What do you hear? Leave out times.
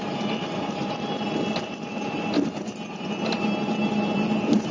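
Cabin noise inside an intercity coach bus cruising on a highway: a steady engine drone and road noise, with a few light clicks and rattles.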